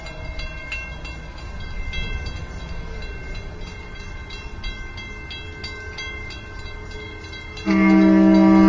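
Car ferry's horn sounding one long steady blast, starting about seven and a half seconds in. Before it there is a low rumble with scattered clicks.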